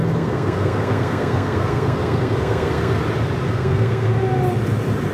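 Steady road and engine noise heard inside a car's cabin while it drives along a highway.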